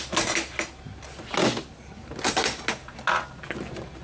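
Metal latches of a Gibson hard-shell guitar case being flipped open one after another: a string of sharp clicks and snaps, the loudest about one and a half seconds in.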